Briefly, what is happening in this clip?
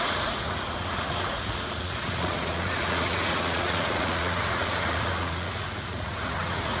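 Small waves breaking and washing up the sand at the water's edge.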